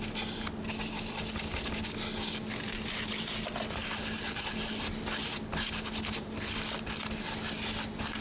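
Cloth rubbed back and forth over a CPU's metal heat spreader, a continuous uneven scrubbing, as old thermal paste is wiped off the processor.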